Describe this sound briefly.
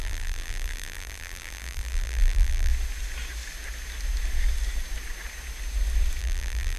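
Wind buffeting a GoPro's microphone while skiing downhill: a low rumble that swells and falls unevenly, with a fainter hiss of skis sliding over snow.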